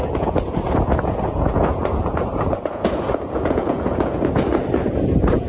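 Large professional fireworks display: aerial shells bursting and rows of ground-level effects firing, a dense run of sharp bangs and crackles in quick succession with no break.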